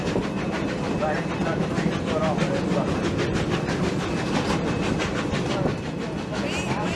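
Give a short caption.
Three-foot narrow-gauge steam train running, its wheels clattering over the rail joints, heard from an open passenger car.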